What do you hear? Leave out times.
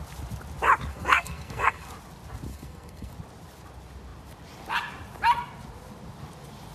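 Small dogs barking in short yaps.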